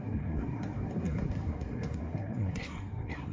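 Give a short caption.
Steady low engine and airflow noise heard inside the cabin of an Airbus A320-family jet airliner climbing out after takeoff, with a faint steady hum underneath.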